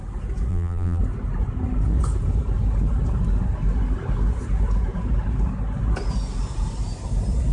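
Seat Mii with a 1.0-litre three-cylinder petrol engine driving over a rough, potholed track: a steady low rumble of engine and road noise.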